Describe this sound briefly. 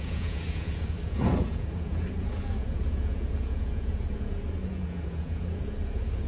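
ADL Enviro200 MMC single-deck bus heard from on board: a steady low engine and road rumble, the engine note rising and falling as it drives.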